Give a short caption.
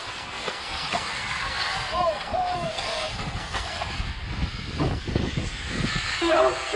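Uneven low rumble of wind buffeting an exposed microphone outdoors.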